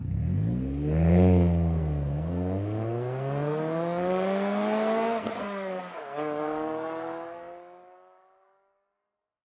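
Car engine accelerating through the gears: the pitch climbs, drops back sharply at each upshift (two quick shifts a little after halfway), then climbs on and fades away into silence.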